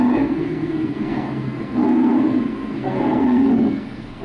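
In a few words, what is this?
dinosaur roar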